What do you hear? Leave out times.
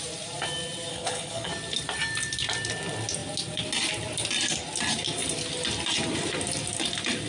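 Sliced garlic sizzling in hot cooking oil in a pan while a spatula stirs it, scraping and clacking against the pan.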